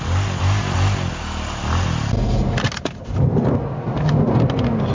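Mercedes-AMG C63's twin-turbo V8 running and being revved with the car standing still, with a run of sharp pops about two and a half seconds in.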